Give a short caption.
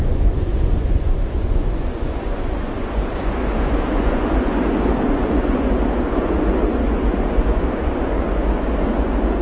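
Airbus A330 jet engines on landing approach passing by.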